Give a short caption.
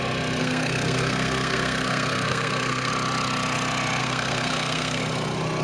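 Champion 3400-watt inverter generator running steadily at normal idle with eco mode off, its engine note evenly pitched, with other small inverter generators running alongside.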